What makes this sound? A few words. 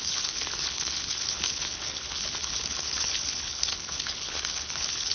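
frying food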